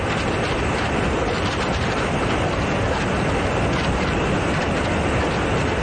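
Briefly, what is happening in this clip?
Steady rush of airstream over a camera mounted under the belly of a Mibo A-10 Warthog model jet in flight, with a thin, steady high whine from the model's engines.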